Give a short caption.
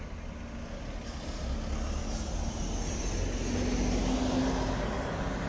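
Diesel bus and truck engines passing on the road.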